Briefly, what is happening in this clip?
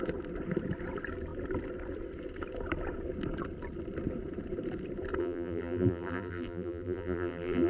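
Fishing boat's engine running steadily, with a few scattered knocks.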